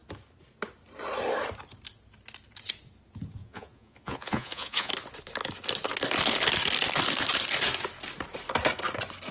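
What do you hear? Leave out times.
A few light snips and clicks of scissors cutting into a trading card hanger box.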